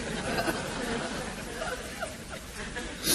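Soft, scattered chuckling and laughter from a seated audience, with a brief breathy hiss near the end.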